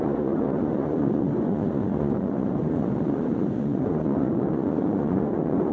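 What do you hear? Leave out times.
Steady rushing rumble aboard a moving river ferry: engine and water noise mixed with wind on the microphone.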